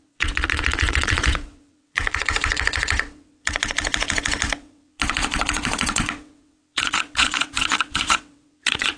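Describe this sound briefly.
Mechanical keyboard with vintage Cherry MX Brown tactile switches, an aluminium plate and GMK keycaps being typed on in short bursts of keystrokes with brief pauses between them.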